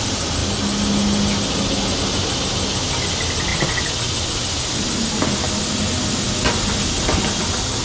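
Steady high-pitched hiss of a summer insect chorus, with a few faint clicks in the second half.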